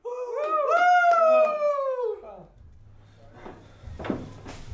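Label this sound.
cheering voices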